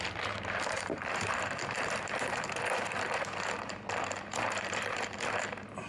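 A metal spoon stirring ice cubes in a glass of iced egg coffee: fast, continuous clinking and rattling that stops about five and a half seconds in.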